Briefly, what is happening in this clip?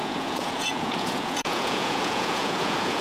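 Steady rush of a flowing stream, with scattered light taps of a knife blade chopping fried egg on a wooden stump.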